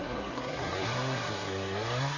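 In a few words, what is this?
chainsaw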